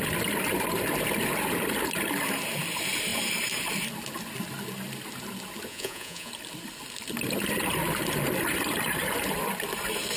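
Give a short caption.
Scuba diver breathing through a regulator underwater.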